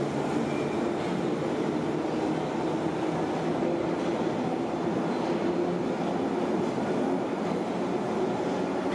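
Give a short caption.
London Underground 1972 Stock tube train pulling out of the platform and running away into the tunnel: a steady rumble of wheels on rail with a low hum running under it.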